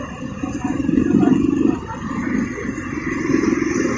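Motorbike and car engines idling and running in slow traffic crossing the tracks, with a low rumble from the engines nearby that swells twice.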